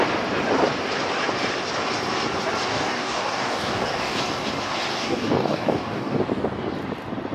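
Airbus A340-300's four CFM56 jet engines running at approach power as the airliner passes low and flares to land. The sound is loudest in the first half-second and then settles lower, with wind buffeting the microphone in gusts near the end.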